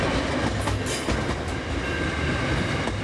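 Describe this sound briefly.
Freight train rolling past at steady speed, its wagon wheels clattering on the rails, with brief high-pitched wheel squeals now and then.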